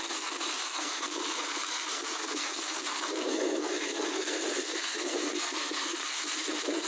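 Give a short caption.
Steady gush of water pouring from a borewell outlet pipe, the sign that the 3 HP submersible pump down the bore is running and delivering water.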